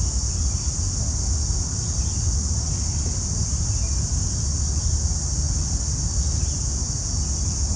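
A steady, high-pitched drone of insects chirring in the park's trees, over a low background rumble.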